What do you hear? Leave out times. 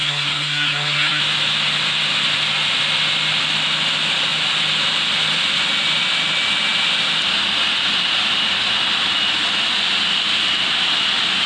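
Jet turbine noise from a Boeing 777-240ER on the ramp: a steady loud rush with a thin high whine over it. Underneath runs a lower engine hum that shifts pitch a few times.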